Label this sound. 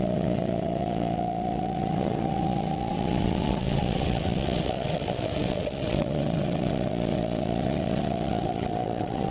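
kart engine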